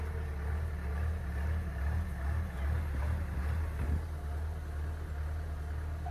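Kubota DC-105X crawler combine harvester running steadily under load while it cuts rice: a continuous low engine drone.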